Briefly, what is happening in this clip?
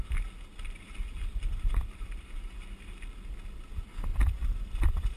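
Mountain bike rolling fast down a rough gravel road, heard from a camera mounted on the bike.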